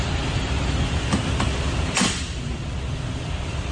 Sound effects > Other mechanisms, engines, machines
This sound captures the mechanical click when an electric panel switch is shut off.